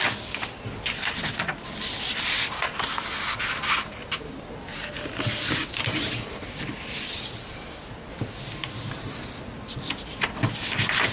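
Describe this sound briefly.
A sheet of A4 paper being folded and creased by hand: irregular bursts of rustling and rubbing as fingers smooth and press along the folds, with a few sharp crackles.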